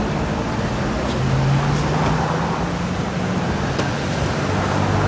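Street traffic noise: a steady wash of sound with a low engine hum that sets in about a second in.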